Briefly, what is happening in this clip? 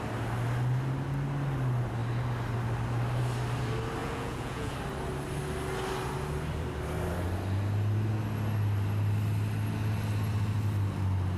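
Steady road traffic, cars passing through an intersection.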